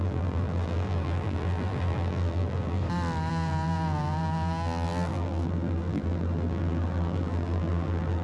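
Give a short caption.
Gas chainsaw revving up and cutting into a maple trunk in two bouts.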